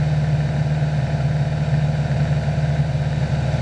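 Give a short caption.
Cessna 182's piston engine and propeller droning steadily in flight, heard inside the cabin.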